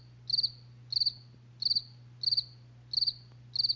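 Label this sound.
cricket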